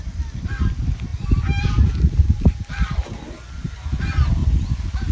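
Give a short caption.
Wind rumbling and buffeting on the microphone.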